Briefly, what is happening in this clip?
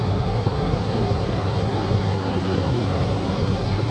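WD115 Pro compact tracked rice combine harvester running under load.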